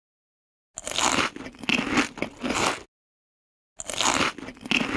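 Eastern gray squirrel crunching through a peanut shell with its teeth: two spells of crisp crunching, each about two seconds long, with a short pause between.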